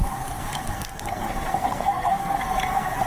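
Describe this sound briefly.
A boat engine running steadily as the boat speeds over the sea.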